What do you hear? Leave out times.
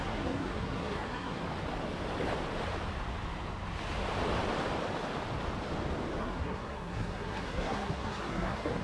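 Ocean waves breaking and washing up on a beach.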